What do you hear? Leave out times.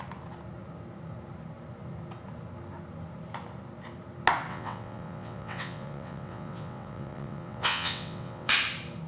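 Blue plastic Blu-ray case being handled and snapped open.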